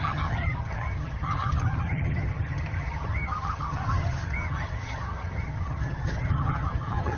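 Geese honking in repeated bursts, about every two seconds, among other short repeated bird calls, over a low steady rumble.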